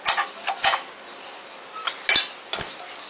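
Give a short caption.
Irregular sharp metallic clinks and clanks of tools and small metal parts being handled on a motorcycle rear wheel, sometimes single, sometimes in quick clusters.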